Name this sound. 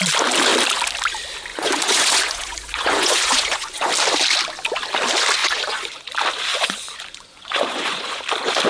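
wading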